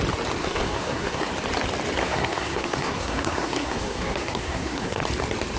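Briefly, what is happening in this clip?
Steady rain falling.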